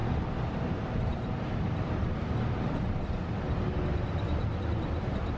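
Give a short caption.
Inside the cabin of a 2012 Gillig Low Floor hybrid bus under way: the Cummins ISL9 diesel and Voith DIWAhybrid drivetrain run with a steady, heavy road rumble.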